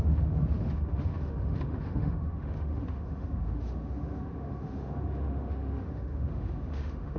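Camper van's engine running at low speed while it is manoeuvred into a parking space, heard as a steady low rumble inside the cab, with a faint steady whine above it.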